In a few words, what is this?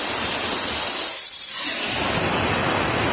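car engine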